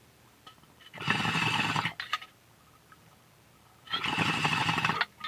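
Water in a glass bong bubbling through two draws of about a second each, about three seconds apart, each trailing off in a few short gurgles.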